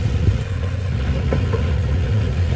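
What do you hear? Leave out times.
Heavy diesel machinery running: a dump truck and a wheel loader working a load of stone.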